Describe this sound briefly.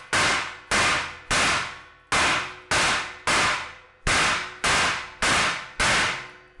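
Wooden mallet beating a sheet-metal gas-tank panel against a steel welding table.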